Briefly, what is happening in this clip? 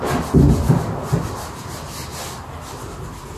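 Cloth rag rubbing over a painted wood panel in short, irregular wiping strokes, working back a wet grey paint wash.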